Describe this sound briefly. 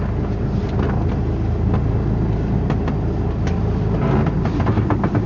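Six-cylinder Mercedes marine diesel running steadily, a low hum heard from inside the barge's cabin. A few sharp knocks and clicks stand out over it.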